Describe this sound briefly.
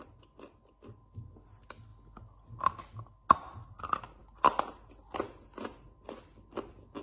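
A lump of white chalk being bitten and chewed.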